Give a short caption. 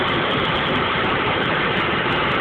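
Small homemade gas turbine jet engine on a mini bike spooling up.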